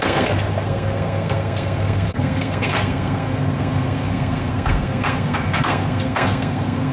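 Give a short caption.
Bakery kitchen work noise: scattered knocks and clatters.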